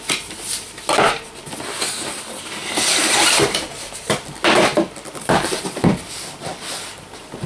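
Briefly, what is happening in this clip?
Cardboard router packaging being handled and opened.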